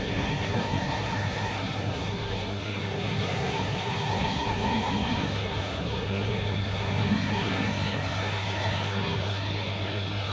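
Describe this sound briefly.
Large-format solvent flex printer running as it prints.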